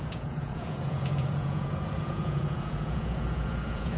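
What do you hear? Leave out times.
Double-decker bus engine running loud through a burst exhaust, heard from inside the bus as a deep, steady drone that swells and eases with the engine. A few sharp rattles or knocks from the bus body sound over it.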